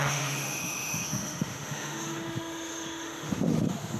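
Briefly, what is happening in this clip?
Radio-controlled model helicopter flying passes overhead.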